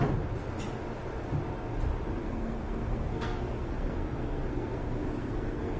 Mississippi Parking Garage Elevator, Lawrence, Kansas, USA - MS Parking Garage Elevator
Recording of trip on elevator in Mississippi Parking Garage